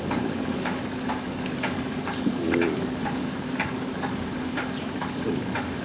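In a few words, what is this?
clock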